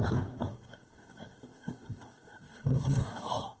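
Thumps and footfalls of a person running and jumping across furniture and floor while holding the camera, with handling bumps. A cluster of heavy thuds about three seconds in is the final crouched landing.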